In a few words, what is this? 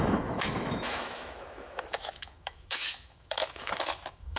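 rifle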